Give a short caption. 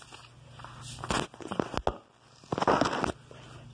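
A phone camera being handled and repositioned by hand: rubbing and scraping against the microphone, with several sharp knocks.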